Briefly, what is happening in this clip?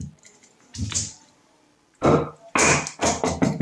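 Fixed-blade knife cutting and splitting fatwood on a wooden board: a few separate faint scrapes and knocks.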